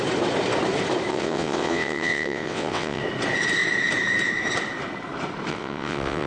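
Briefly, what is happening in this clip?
Freight train hauled by a British Rail Class 37 diesel locomotive passing close by on a curve.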